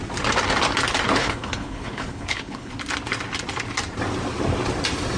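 Plastic noodle packets crinkling and being snipped open with scissors: a quick, irregular run of sharp crackles and clicks. From about two-thirds of the way in, the crackles thin out and a steadier, lower noise takes over.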